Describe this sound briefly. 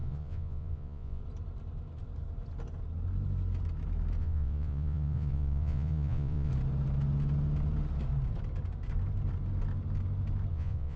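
Car engine pulling through the gears while driving: its pitch climbs as it accelerates and drops back at each gear change, several times over.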